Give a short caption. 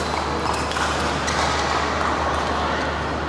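Badminton hall ambience between rallies: many voices chattering, with scattered sharp racket-on-shuttlecock hits and short shoe squeaks on the court floor, over a steady low hum.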